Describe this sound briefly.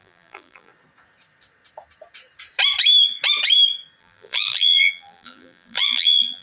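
Rose-ringed (Indian ringneck) parakeet calling.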